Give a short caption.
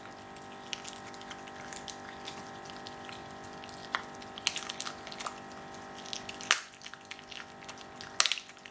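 A Jack Russell terrier chewing a raw squirrel carcass with its guts intact: irregular wet smacks and crunches of meat and small bones, some louder than others, over a steady hum.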